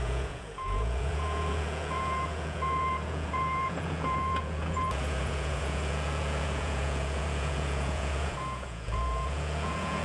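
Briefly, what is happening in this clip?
John Deere 450H crawler dozer's diesel engine working under load, its revs dropping and picking up several times as it pushes at and backs off from an oak tree. Its reversing alarm beeps steadily in three spells while it backs up.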